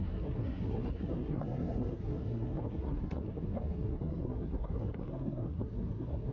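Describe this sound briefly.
Strong wind buffeting the microphone: a steady, rumbling roar of gusts with no let-up.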